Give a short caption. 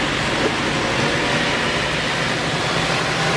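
New Holland tractor's diesel engine running as the tractor and its loaded trailer approach and drive past, growing steadily louder.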